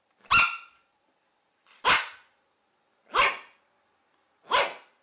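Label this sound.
dog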